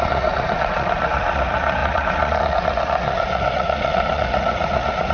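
Homemade Bedini motor running: its magnet rotor spinning steadily past the pulsed drive coil, giving an even whirring hum with a high tone over it.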